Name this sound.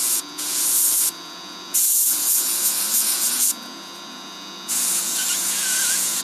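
airbrush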